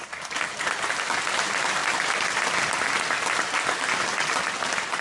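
Audience applauding: many people clapping, quickly swelling to a steady patter just after the start.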